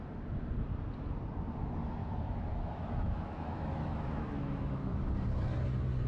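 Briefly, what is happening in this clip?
Road traffic going past on a bridge, vehicles swelling and fading one after another.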